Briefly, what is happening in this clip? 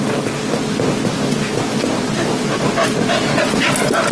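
A puppy and a chihuahua play-wrestling on carpet, heard faintly.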